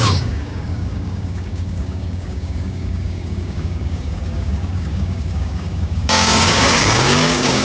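Supercharged Hellcat Hemi V8 in a single-cab Ram pickup: the revs fall away at the end of a burnout with tyre hiss, then the engine runs steadily as the truck rolls forward. About six seconds in it goes suddenly to full throttle for a hard launch, loud with rising revs.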